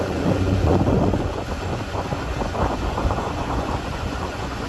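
Honda Super Cub 90 motorcycle riding along, its small four-stroke single-cylinder engine running steadily under heavy wind noise on the microphone.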